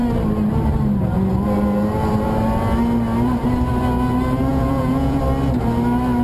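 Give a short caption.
Renault Clio R3 Maxi rally car's 2.0-litre four-cylinder engine heard from inside the cabin, running hard at high revs.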